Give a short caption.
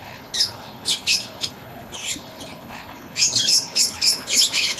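Cockatiels in an opened nest box giving short, harsh squawks in quick bursts.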